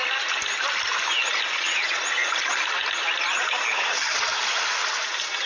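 Indistinct voices over a steady noisy outdoor background, with many quick high squeaks through the middle.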